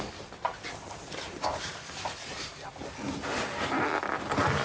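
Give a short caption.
Stifled laughter from people trying to stay silent: quiet snickers and breathy snorts.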